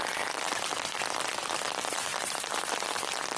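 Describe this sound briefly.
Steady rain falling, a dense patter of individual drop hits.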